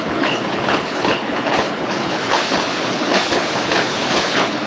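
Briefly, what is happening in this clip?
Marching drum line of snare drums, tenor drums and bass drums playing a rhythmic cadence together.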